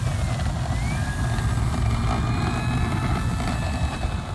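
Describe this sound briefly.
Electric motor and propeller of a large RC Cessna 150 model whining faintly at low throttle while it taxis.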